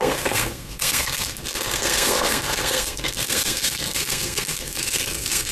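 A few light rustles and knocks of paper and packaging, then a plastic bag crinkling steadily as a small boxed device is lifted out and unwrapped.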